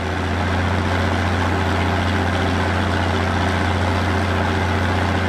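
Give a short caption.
Fendt Favorit 824's six-cylinder diesel working under plough load through an open exhaust stack.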